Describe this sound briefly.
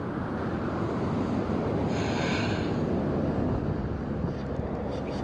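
Wind buffeting the microphone, a steady rumble and rush.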